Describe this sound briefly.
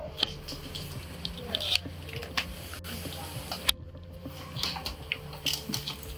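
A dog barking indoors.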